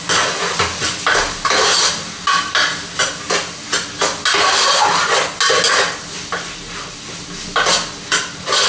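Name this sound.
pot and spoon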